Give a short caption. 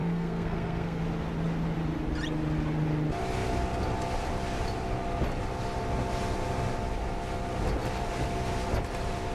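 Outboard motor running at speed on a center-console boat, with wind and water rushing past the hull.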